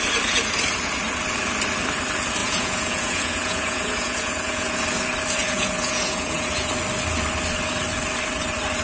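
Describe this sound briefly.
Electric table fan running steadily, blowing air onto the glowing charcoal of a grill, with a steady hum and a few faint clicks.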